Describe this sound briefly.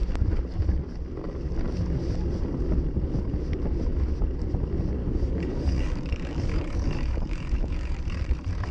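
Wind buffeting the microphone of a camera riding on a moving mountain bike, with a steady low rumble of tyres on a dirt track and occasional rattles and clicks.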